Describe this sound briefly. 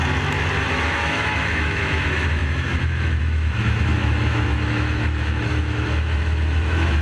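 Modified race car's engine at racing speed, heard close from the onboard camera.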